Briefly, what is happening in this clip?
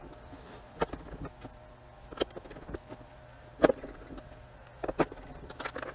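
Plastic case of a portable DVD player being handled, turned over and reassembled on a workbench: irregular light clicks, taps and small rattles.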